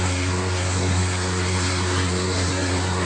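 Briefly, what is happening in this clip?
A boat engine running at a steady pitch as the boat cruises, with the rush of water and wind along the hull.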